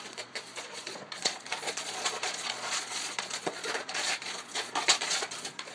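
Inflated latex twisting balloons rubbing against each other and the hands as they are twisted and worked into shape: a run of short, irregular rubbing and scraping noises.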